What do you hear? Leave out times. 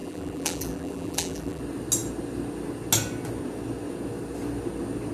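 Metal tongs clinking against a small stainless-steel pot and a ceramic plate while serving boiled eggplant: about seven sharp, irregularly spaced clinks over a steady low hum.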